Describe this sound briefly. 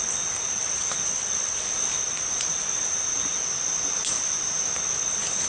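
Crickets chirring as a steady high-pitched insect chorus. A few sharp knocks punctuate it.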